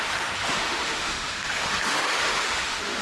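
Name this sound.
waves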